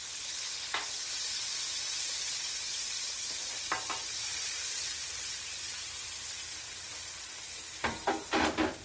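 Bacon sizzling on a flat-top griddle, a steady frying hiss. A metal spatula or press clicks against the griddle twice, and a cluster of metal clanks comes near the end.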